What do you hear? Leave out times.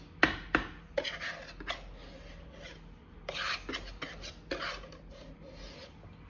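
A wire whisk scraping and clicking against a plastic mixing bowl as thick chocolate cake batter is scraped out into a baking pan: irregular scrapes and clicks.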